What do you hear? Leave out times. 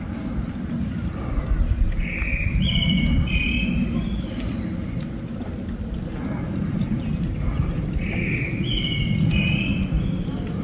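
Songbirds calling over the rush of wind, which swells and fades.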